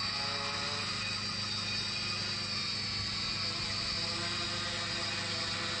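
Large electric quadcopter (60+ lb thrust) with its motors and propellers humming steadily as it climbs, carrying an RC airplane slung beneath it on a string.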